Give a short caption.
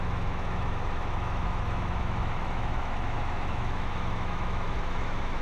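Robinson R22 helicopter in cruise, heard inside the cabin: its piston engine and rotor make a steady drone with a pulsing low beat.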